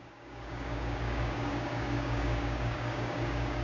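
Steady background hiss with a faint low hum, room tone that comes up about half a second in and then holds level.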